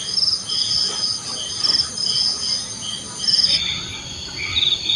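Crickets chirping in short pulsed trills repeated every half second or so, over a steady high-pitched insect drone.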